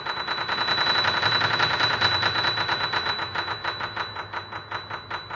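Grand piano played in rapid repeated staccato notes that grow denser and louder to a peak about two seconds in, then thin out and slow toward the end, with one high tone ringing steadily above them.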